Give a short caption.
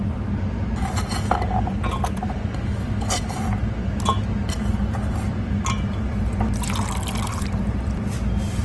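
Whole spices and a metal fork clicking and rattling against a ceramic plate and a grinder jar. The clicks are scattered.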